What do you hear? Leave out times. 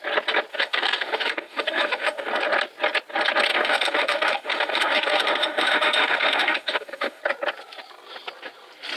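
Small wooden blocks and bench dogs being handled on a wooden workbench top: many sharp knocks, clicks and rattles.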